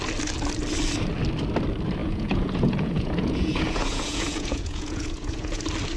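Intense Sniper mountain bike riding over dry, loose dirt singletrack: tyre noise on the trail, small rattles and clicks from the bike, and wind on the onboard camera's microphone, all faint and steady.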